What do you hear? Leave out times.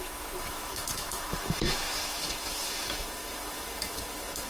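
Computer mouse buttons clicking: a few scattered single clicks.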